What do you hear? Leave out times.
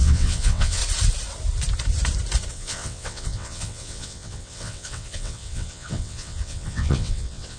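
Hooves of a Fjord horse and a donkey moving about at play on dirt and wood chips: a scatter of dull thuds.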